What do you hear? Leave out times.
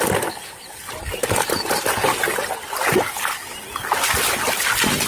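Hands splashing and sloshing through shallow muddy floodwater and grass, grabbing for catfish: a run of irregular wet splashes.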